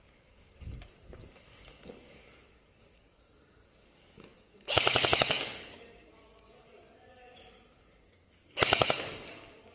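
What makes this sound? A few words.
airsoft gun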